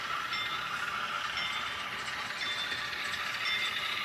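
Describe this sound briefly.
Atlas N scale Amtrak Dash 8 model locomotive running on its track with a steady whir.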